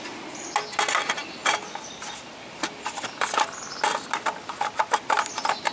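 Rifle magazines being picked up and handled: a string of irregular sharp clicks and clacks.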